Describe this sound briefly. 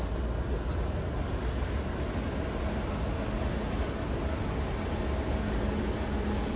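CSX freight train behind GE ES44DC and AC44CW diesel locomotives rumbling steadily across a steel trestle bridge.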